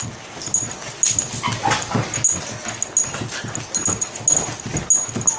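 A Boston terrier sitting up and scratching itself with its paws, its collar tags jingling in quick, irregular clicks, with soft scuffing and thumps from its body on a hardwood floor.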